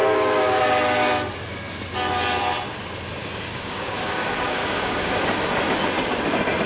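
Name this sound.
freight train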